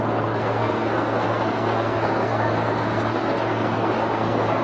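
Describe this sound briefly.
Claas Mercator 75 combine harvester running.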